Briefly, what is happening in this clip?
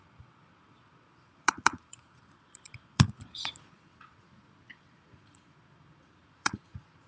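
Sparse, sharp clicks from someone working a computer.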